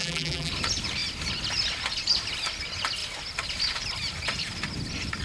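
Wind rumbling on the microphone under a busy scatter of small birds chirping.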